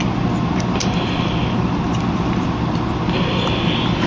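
Handling noise from a plastic Action Fleet X-Wing toy as its landing gear is worked: one sharp plastic click about a second in, a few lighter clicks and brief rubbing, over a steady low hum.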